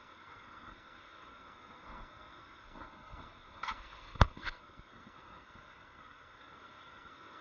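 Surf surging and breaking over coastal rocks, a steady wash of sea noise. About halfway through come a few short sharp clicks, one much louder than the others.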